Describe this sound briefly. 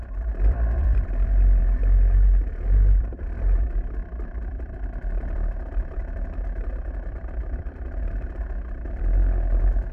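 KTM 250 SX two-stroke dirt bike engine revving up and down at low speed, its pitch rising and falling several times.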